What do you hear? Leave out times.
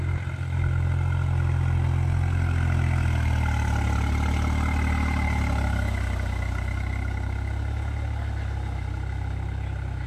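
Swaraj 735 FE tractor's three-cylinder diesel engine running steadily under load while its cage wheels churn through a flooded paddy field.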